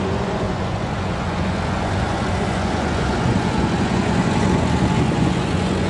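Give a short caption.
Several farm tractors' diesel engines running steadily as they drive slowly past in a line.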